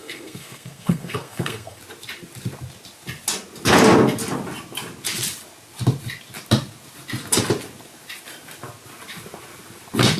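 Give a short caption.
Kittens playing: scattered soft thumps of paws and rustling of a fleece blanket as they pounce and scramble.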